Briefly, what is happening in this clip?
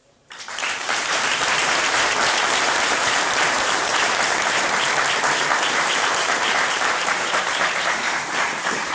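Audience applauding in a hall: after a brief hush.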